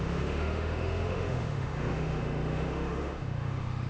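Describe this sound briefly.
Modified Hero Honda Splendor's single-cylinder four-stroke engine running loud under way, its revs rising again and again as it pulls away and shifts up through the gears.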